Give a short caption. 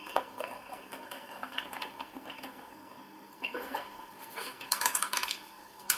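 Small screwdriver driving screws into a plastic instrument case, with faint, scattered clicks and scrapes of the driver and the case being handled.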